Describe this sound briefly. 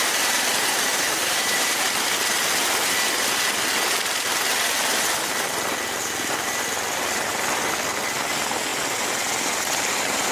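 Bell Boeing CMV-22B Osprey tiltrotor lifting off and climbing away: the steady, loud noise of its two proprotors and turboshaft engines, with a high turbine whine.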